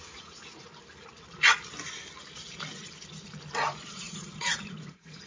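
Steel spoon stirring a thick chicken curry in a kadai, with three short scrapes against the pan over a soft sizzling bubble of the gravy as it reduces in its oil.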